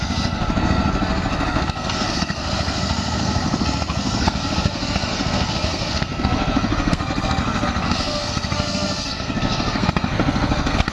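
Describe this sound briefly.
Stationary engine running steadily, belt-driving a homemade circular saw whose blade is ripping waru wood into rafters, with a dense, hissing saw noise over the engine.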